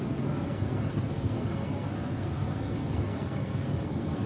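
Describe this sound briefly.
Steady low rumble of an Airbus-family jet airliner's engines, heard from inside the aircraft as it taxis and lines up on the runway.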